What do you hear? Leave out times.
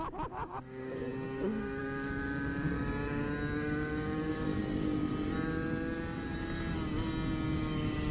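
Yamaha RX-King 135cc two-stroke single-cylinder engine with an aftermarket exhaust, revving hard under acceleration.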